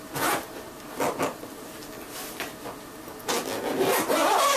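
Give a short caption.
Zipper of a padded telescope backpack being pulled open in several rasping strokes.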